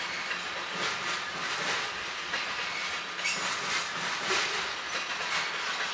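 Freight train of covered hoppers and a tank car: a steady rushing noise broken by soft, irregular knocks about every half second to a second.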